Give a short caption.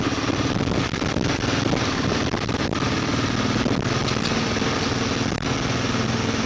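Motorcycle engine running steadily at cruising speed, heard from on the moving bike under a broad rushing noise.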